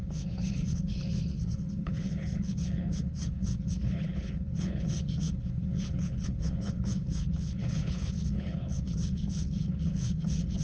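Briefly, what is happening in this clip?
A pen or pencil scratching across paper in many quick drawing strokes, over a steady low hum.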